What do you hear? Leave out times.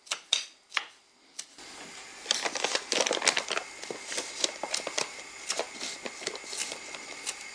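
Kitchen knife chopping fresh coriander and parsley on a wooden cutting board, heard as a quick run of sharp taps, over the faint sizzle of vegetables frying in a pan.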